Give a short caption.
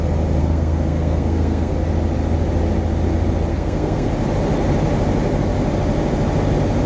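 Engine and propeller of a Jabiru light aircraft in flight, heard from inside the cockpit: a loud, steady drone whose low note shifts up or down a few times.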